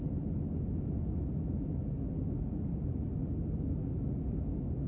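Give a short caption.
Steady cabin noise of an Airbus A321neo climbing out after takeoff: its Pratt & Whitney geared turbofan engines and the rush of air over the fuselage, heard from inside the cabin by a window over the wing. A low, even roar that holds level throughout.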